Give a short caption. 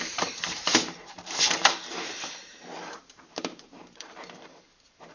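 Hard plastic blister packaging being handled and opened: crackling and crinkling on and off, with sharp clicks and knocks.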